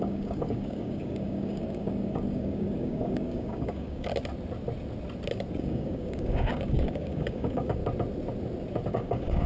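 Close taps and clicks of northern cardinals pecking and shuffling in sunflower seed and cracked corn on a feeder tray, with a louder rustle about six and a half seconds in and a quick cluster of sharper taps near the end.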